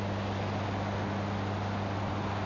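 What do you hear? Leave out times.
Zenith STOL 750 light aircraft's engine and propeller running at a steady drone through its takeoff and climb-out.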